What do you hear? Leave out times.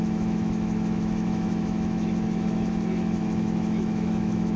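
Gyroplane engine running steadily in flight, heard from inside the cockpit, with an even droning tone.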